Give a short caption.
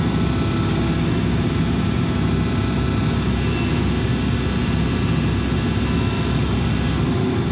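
Case CX80 excavator's diesel engine running steadily, heard from inside the cab while the hydraulics work the boom and bucket. A few light knocks come through now and then.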